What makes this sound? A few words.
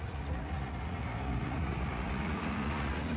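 garbage truck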